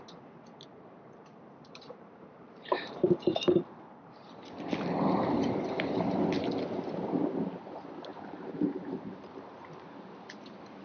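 A quick cluster of sharp knocks about three seconds in, then rustling of ironwood branches and blossoms being pulled and stripped by hand close to the microphone, loudest for a few seconds before tapering off.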